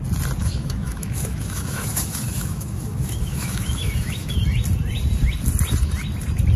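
Gloved hands rustling through leaves and twigs at the base of a flowering quince shrub, with scattered small clicks, over a steady low rumble; the handling grows louder near the end.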